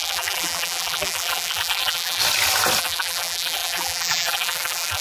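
Marinated prawns deep-frying in hot oil in a steel kadai: a steady sizzle, with a few light scrapes and knocks as a slotted ladle turns them.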